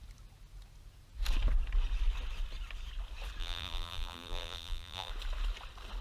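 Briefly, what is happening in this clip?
A hooked bass splashing and thrashing at the water's surface beside a kayak.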